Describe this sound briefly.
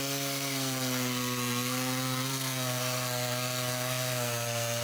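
Large two-stroke Stihl chainsaw running at full throttle while cutting through a big oak log, its pitch sagging briefly a few times under load and recovering.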